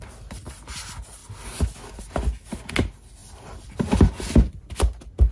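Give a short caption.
Slipcovered plastic 4K Blu-ray cases being handled and slotted back into their cardboard box.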